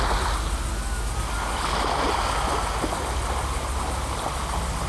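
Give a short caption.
Wind rumbling steadily on the microphone at the water's edge.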